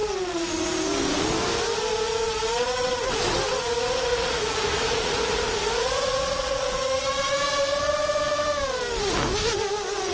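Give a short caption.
FPV freestyle quadcopter's four brushless motors and propellers whining. The pitch swoops up and down constantly with the throttle through rolls and dives, over a rushing noise.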